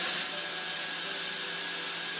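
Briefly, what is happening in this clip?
Preethi Zodiac mixer grinder motor running at speed with its chopper bowl, mincing boneless meat into keema: a steady motor whine over a loud hiss.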